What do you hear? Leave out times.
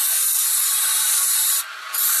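Wood lathe turning a piece while a hand-held steel turning chisel cuts the spinning wood, a scraping hiss.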